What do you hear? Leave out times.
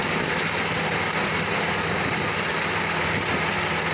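Small half-feed rice combine harvester running steadily while harvesting, its engine and threshing machinery making a continuous mechanical drone and hiss.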